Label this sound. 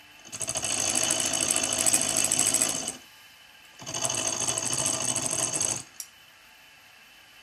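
milling machine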